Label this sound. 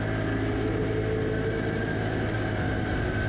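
ATV engine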